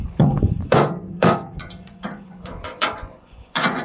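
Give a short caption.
Hammer blows on a wooden block, knocking a steel bolt-on tooth bar tight onto a tractor loader bucket's cutting edge.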